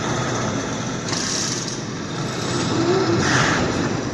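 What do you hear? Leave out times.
Horizontal veneer slicing machine running.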